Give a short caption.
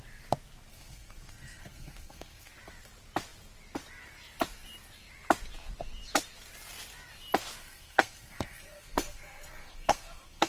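Birds calling.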